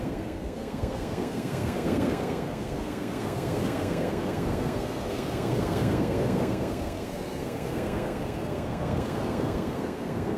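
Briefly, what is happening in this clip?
Wind buffeting the microphone over a choppy sea, with waves splashing; the noise swells and eases in irregular gusts.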